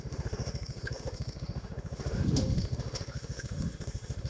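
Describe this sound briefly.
Motor scooter engine running steadily while riding over a dirt track.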